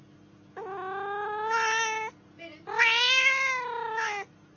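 A cat meowing twice in long, drawn-out calls, the second rising and then falling in pitch.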